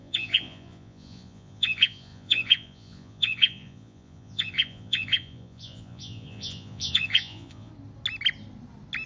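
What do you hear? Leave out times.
Caged tailorbird calling.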